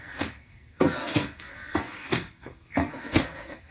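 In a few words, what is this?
hand taps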